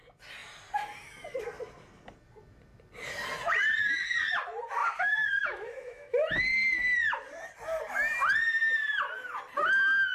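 Girls screaming in mock fright: after a quieter start, about five high-pitched screams in a row from about three seconds in, the last one held longest.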